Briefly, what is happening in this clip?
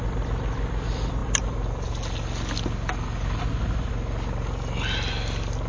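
Steady engine drone aboard an electrofishing boat, whose generator powers the shocking booms, running without change.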